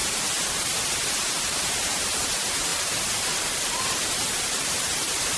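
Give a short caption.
Loud, steady static hiss, even across all pitches and unchanging throughout, with nothing else standing out from it.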